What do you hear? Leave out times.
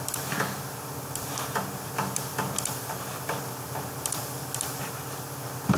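Computer mouse clicking now and then, a dozen or so short sharp clicks.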